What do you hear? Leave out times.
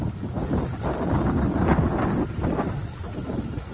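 Wind gusting across the microphone on a small open boat at sea, in irregular low surges.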